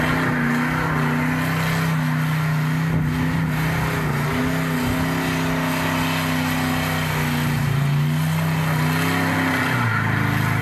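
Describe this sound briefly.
A car doing a burnout, its engine held at high revs with the tyres spinning on concrete.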